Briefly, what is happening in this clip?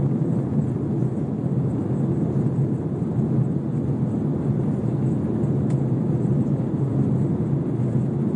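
Steady jet engine and airflow rumble of an airliner climbing after take-off, heard inside the cabin, a constant low roar with no change in pitch.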